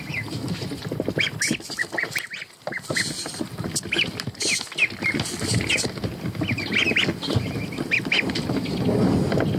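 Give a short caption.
American Pekin ducklings peeping, many short high calls scattered throughout, over continual scuffling and rustling of the wood-shaving bedding as they move about.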